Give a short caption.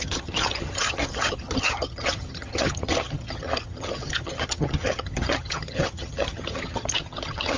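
Close-miked mukbang eating.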